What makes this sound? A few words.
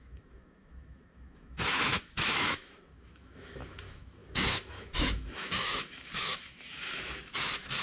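spray can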